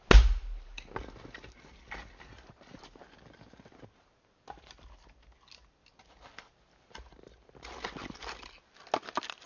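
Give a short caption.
A hatchet splitting firewood rounds on a chopping block.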